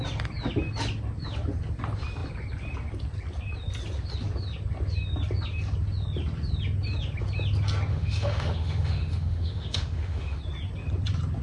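Birds chirping over and over, short high calls that each drop in pitch, about two a second, above a steady low hum. Light scattered clicks of people eating by hand come through now and then.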